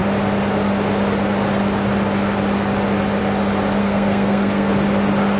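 Soft-serve ice cream machine running as it dispenses, a steady motor and refrigeration hum with a strong low tone.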